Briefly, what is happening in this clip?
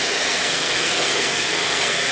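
Belt grinder sanding a wooden knife handle on its small contact wheel: a steady grinding hiss.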